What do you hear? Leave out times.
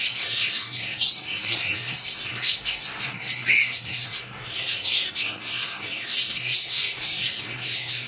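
A room full of small cage birds chirping and squawking continuously, with many overlapping short high calls.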